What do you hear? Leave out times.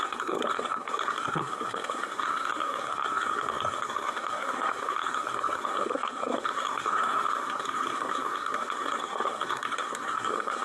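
Underwater ambience over a sandy sea floor: a continuous crackling hiss made of many tiny clicks, with a few short, low, bubbly sounds scattered through.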